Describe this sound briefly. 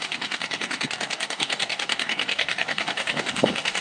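Three John Deere 830 two-cylinder diesel tractors hitched together, working hard pulling a 45-foot field cultivator: a rapid, even popping exhaust beat that grows steadily louder as the rig comes closer. One sharp click sounds late on.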